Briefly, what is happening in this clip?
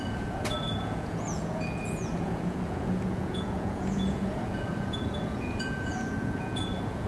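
Wind chime ringing irregularly, its metal tubes sounding a few fixed notes at random over and over.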